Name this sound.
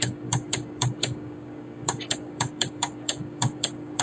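computer keyboard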